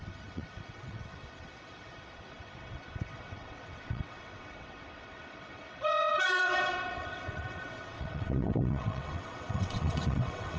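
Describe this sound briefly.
PKP Cargo ET22 electric locomotive sounding its horn.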